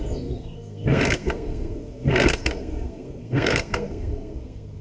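Porsche Cayenne S V8 exhaust idling, with the throttle blipped about four times, roughly once every second and a quarter.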